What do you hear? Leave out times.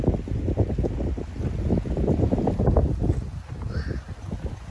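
Wind buffeting the phone's microphone outdoors: a gusty low rumble that surges and eases.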